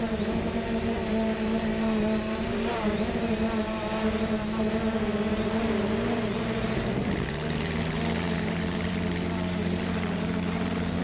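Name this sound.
drone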